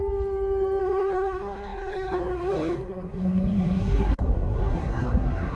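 A wild animal howling: one long, steady call of about three seconds that dips in pitch at the end, followed by a lower, shorter call and fainter calls, over a low rumble.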